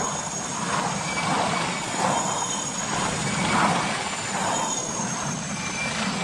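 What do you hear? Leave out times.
Military transport helicopter running, with a steady high turbine whine over the rotor noise.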